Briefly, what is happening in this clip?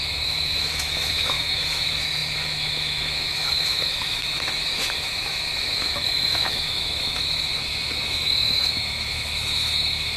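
Steady chorus of crickets and other night insects, a continuous high trill, with a low hum underneath and a few faint ticks.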